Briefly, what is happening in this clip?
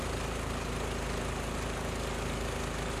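Motorboat engine running steadily at an even pitch, with water rushing and splashing along the hull.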